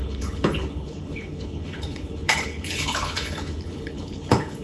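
Tap water being poured from a plastic measuring cup into clear plastic cups, a faint splashing trickle, with three sharp knocks spread through it.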